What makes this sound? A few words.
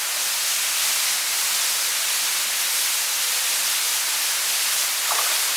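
running water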